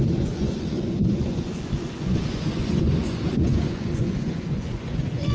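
Rain falling under a low, uneven rumble, with two sharper thuds, one about a second in and one about halfway through.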